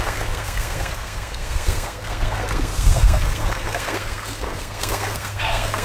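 Wind buffeting the microphone in a steady low rumble, over small waves lapping on a gravel lakeshore. A brief rustle of a padded jacket being handled comes near the end.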